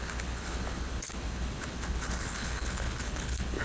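Small scissors snipping through cement-stiffened tea-bag paper around a feather, a few short separate snips, the clearest about a second in and near the end. A steady low hum runs underneath.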